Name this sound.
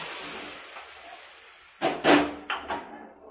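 sizzling oil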